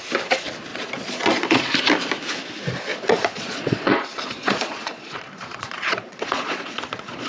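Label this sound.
paper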